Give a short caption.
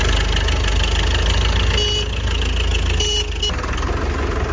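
Tractor engine running steadily with a low rumble.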